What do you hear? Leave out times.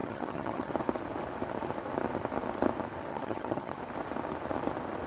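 Heavy tropical rain falling steadily on a tarp shelter, a tent and the surrounding foliage: a dense, even hiss of many drops without a break.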